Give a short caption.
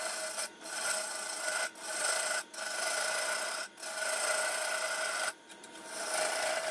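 A turning gouge cutting a spinning red cedar blank on a wood lathe, which is being brought into round: a steady, rough scraping hiss in repeated passes.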